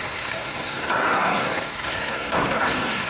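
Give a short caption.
Salmon steaks sizzling on a hot gas-grill grate as they are stood on their sides to sear.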